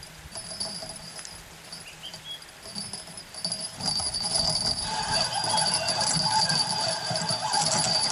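Spinning reel being cranked to bring in a small fish on a bottom rod, its gears whirring steadily with fine rapid ticking, louder from about three and a half seconds in, with the bite bell on the rod tip jingling.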